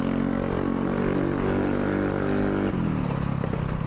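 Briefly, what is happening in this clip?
Yamaha Fascino scooter's single-cylinder four-stroke engine, breathing through an aftermarket Akrapovic exhaust with the dB killer removed, revved hard several times, its pitch rising and falling in long sweeps.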